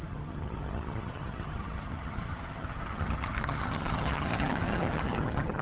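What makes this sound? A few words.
footsteps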